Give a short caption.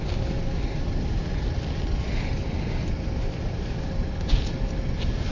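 A low rumble runs under scattered small clicks and rustles as gloved hands unhook a small perch and handle the fishing rod.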